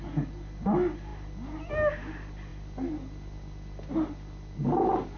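A run of short, whining, cat-like cries, about one a second, some rising and some falling in pitch, the loudest about four and a half seconds in.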